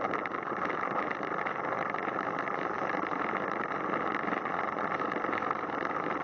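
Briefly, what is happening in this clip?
Motorcycle riding at speed: a steady rush of wind on the microphone and road noise over a low engine drone.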